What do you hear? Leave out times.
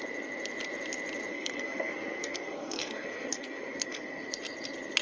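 Pearls clicking and tapping as they are picked out of an opened freshwater mussel and dropped among other pearls in a shell.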